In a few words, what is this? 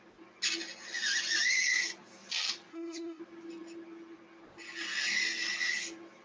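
marker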